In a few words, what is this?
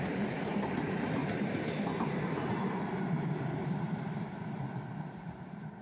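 electric train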